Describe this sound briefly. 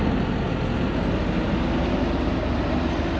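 Diesel engine of a heavily loaded Thaco Forland truck labouring as it climbs a steep dirt track, a steady heavy drone.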